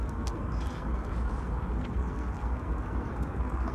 Vltava river ripples on the landing stage, U Ledáren, Praha, Czechia - Vltava ripples on the landing stage
With normal ears it is rather difficult to hear the river Vltava at Braník as traffic noise from the autobahn on the opposite bank continuously drowns out most quieter sounds including water ripples, rowing boats and kayaks. However, at some spots small waves breaking on stones at the river's edge are audible. Here the landing stage creates water eddies and gurgles that are audible. At the end the wind ruffles the microphones.